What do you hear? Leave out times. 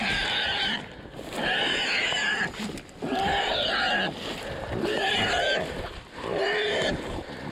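Crunching and crackling of someone pushing through dry brush and grass.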